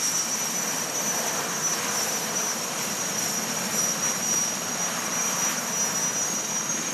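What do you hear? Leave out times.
Military helicopter running steadily: turbine engine whine held at one high pitch over continuous rotor noise.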